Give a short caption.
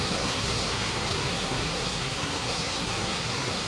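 Heavy rain falling steadily, an even hiss without letup.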